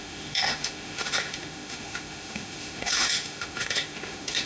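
Small screwdriver prising at the plastic clips of a BMW GM5 module's housing: a handful of sharp plastic clicks and taps, spread out with short gaps, as the clips are popped loose.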